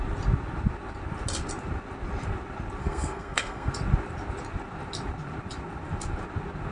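Sounds of eating by hand: scattered soft clicks and smacks from chewing and from fingers working rice on a steel plate, one sharper click about three and a half seconds in, over low dull thumps.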